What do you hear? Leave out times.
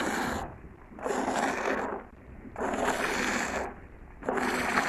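Goat being hand-milked.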